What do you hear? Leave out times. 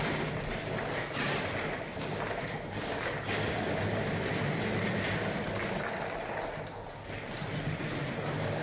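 Wheeled bomb-disposal robot driving over a concrete floor: a steady hiss with a faint whir from its electric drive, and a couple of short knocks.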